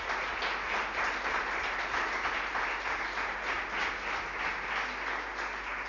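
Audience applauding, a dense run of many hands clapping that thins a little near the end.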